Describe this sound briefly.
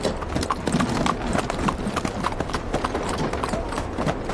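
Hoofbeats of a ridden horse.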